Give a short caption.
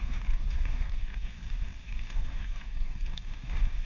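Mountain bike descending a loose gravel singletrack: wind buffets the handlebar-mounted camera's microphone with a constant fluttering rumble, over the crunch of tyres on gravel and the clicks and rattles of the bike jolting over stones.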